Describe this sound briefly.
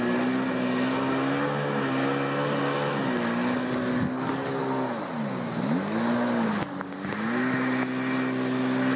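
1993 Sea-Doo XP personal watercraft's two-stroke engine running under way, its pitch rising and falling as the throttle is opened and eased off.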